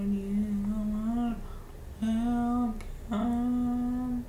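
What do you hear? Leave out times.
A woman humming to herself.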